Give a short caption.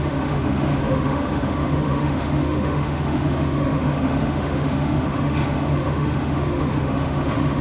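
Steady low mechanical hum holding a few constant tones, with a few faint light clicks scattered through it.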